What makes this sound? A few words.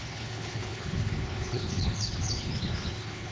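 pistol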